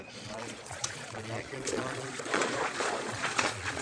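Water splashing and sloshing around a swimming Newfoundland dog, with several sharper splashes in the second half.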